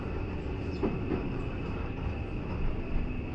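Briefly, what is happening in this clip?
Kobe Electric Railway train running, heard from inside the rear cab: a steady rumble of wheels on rail with a few sharp clacks as the wheels cross rail joints and points.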